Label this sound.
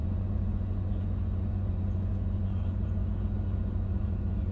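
bus engine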